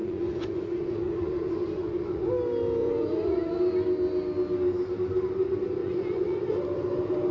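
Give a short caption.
Spinning balloon ride in motion, heard from a gondola: wind rumbling over the phone microphone under a steady drone, with wavering tones that glide up and down over it.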